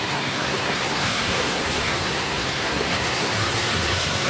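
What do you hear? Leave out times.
Shami kebabs shallow-frying in oil in a pan: a steady sizzling hiss with faint crackles.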